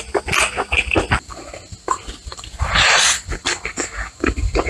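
Close-up eating sounds of a person eating rice and masala chicken by hand: chewing with many short wet clicks and smacks, and fingers mixing rice on a plate. A denser half-second crunch a little after two and a half seconds in.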